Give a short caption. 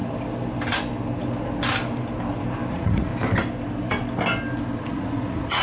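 Metal fork clinking and scraping against a ceramic plate while cutting into cooked salmon: about nine scattered clinks.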